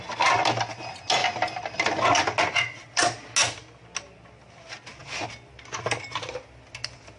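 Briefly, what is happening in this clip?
Plastic and metal parts clattering and clicking as an inverter's circuit board, wiring and cooling fan are handled and fitted back into its plastic case.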